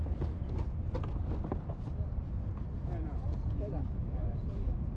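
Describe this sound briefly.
Outdoor ambience of a busy field: a steady low rumble of wind on the microphone and the chatter of people nearby.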